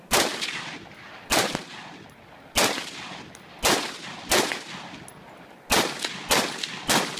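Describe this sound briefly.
AR-style rifle fired semi-automatically in strings of sharp cracks, each with a short echo.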